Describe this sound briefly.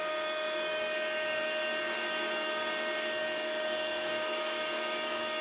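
Electromagnetic pulse motor running at a constant speed of about 2,300 rpm, giving a steady whine with many pitches that does not change.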